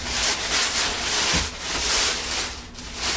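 Tissue paper rustling and crinkling as hands pull it out of a cardboard shoebox. It goes on in bursts, with short lulls about one and a half seconds in and again about three seconds in.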